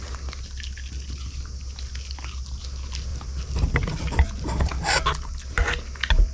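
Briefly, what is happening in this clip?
Micro pig chewing and crunching corn, with many small crisp clicks as it eats and noses along the blanket.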